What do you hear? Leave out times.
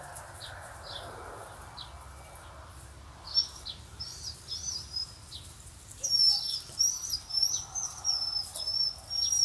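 Muscovy ducklings peeping: scattered short high peeps.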